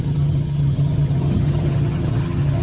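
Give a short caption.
Cummins ISL diesel engine of a 2006 New Flyer D40LF transit bus running under way with a steady low drone and road noise, heard from inside the bus.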